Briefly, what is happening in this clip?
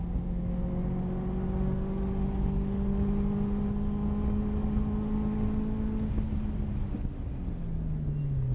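Subaru WRX wagon's turbocharged EJ207 flat-four engine running at a steady cruise.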